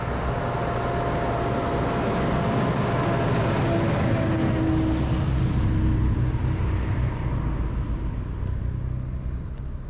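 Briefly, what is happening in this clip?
Steady low rumble of wind on the microphone.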